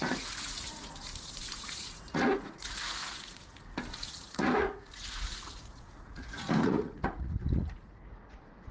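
Water splashing in bursts in a metal wheelbarrow, with four loud knocks about two seconds apart as the wooden-handled shovels and tools in it are shifted against the barrow. The water stops about seven seconds in.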